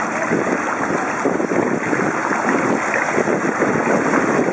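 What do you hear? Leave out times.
Harsh wind noise on the microphone of a camera mounted on a DAHON folding bicycle, mixed with water swishing as the bicycle rides through floodwater.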